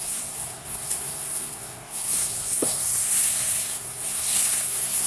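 Plastic tinsel garland rustling and crinkling as it is wound around a wire wreath ring, a dry, hissy rustle that rises and falls with the hand movements.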